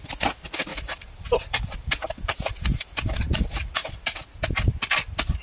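Steel spade digging into clay soil with stones in it: many sharp clicks and scrapes of the blade against stones, with heavier dull thuds as the blade is driven into the ground.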